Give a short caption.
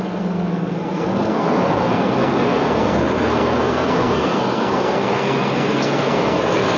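Inside a Scania CN94UA OmniCity articulated city bus under way: engine and road noise.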